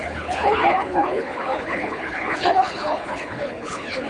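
Several people talking at once, voices chattering and overlapping.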